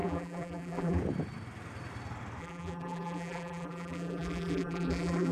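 A small engine running close by on a road, with a steady low rumble and a faint engine note that rises slowly near the end.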